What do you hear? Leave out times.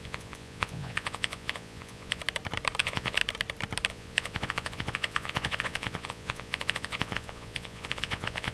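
Fast continuous typing on a stock GMMK Pro mechanical keyboard with unlubed Glorious Panda tactile switches: a dense, uneven run of key clacks with no break.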